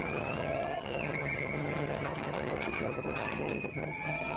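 Expedition Everest roller coaster train running along its track: a steady rumble with bursts of rattling clicks and high, drawn-out squeals that bend in pitch, one held for about two seconds near the end.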